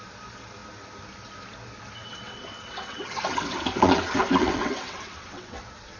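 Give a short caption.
A few sharp clicks and knocks.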